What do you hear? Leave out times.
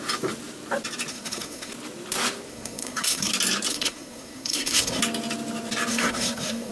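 Clinks, taps and clatter of metal hand tools and saw parts as a cast-iron table saw is reassembled.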